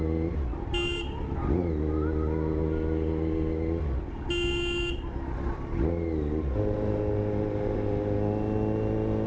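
Kawasaki Z900's inline-four engine running at steady revs in traffic, easing off and picking up again a few times. Two short vehicle-horn honks sound about a second in and again about four and a half seconds in, the second one longer.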